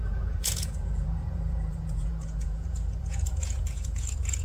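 Small metal frame hardware (aluminium standoffs and screws) clicking and rattling as it is handled and fitted: one sharp click under a second in, then a run of quick light ticks from about three seconds on, over a low steady hum.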